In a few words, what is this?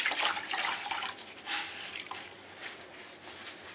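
water splashing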